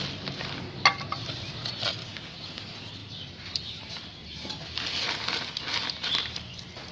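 Irregular light clicks and rattles of charcoal lumps being pushed together by hand on a concrete floor, with one sharper click about a second in.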